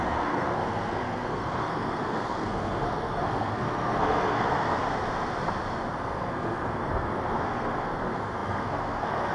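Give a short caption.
Lake Erie waves washing onto the shore.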